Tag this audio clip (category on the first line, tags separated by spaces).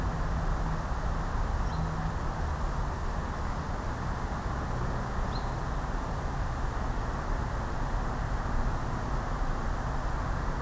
Soundscapes > Nature
raspberry-pi meadow phenological-recording natural-soundscape soundscape alice-holt-forest field-recording nature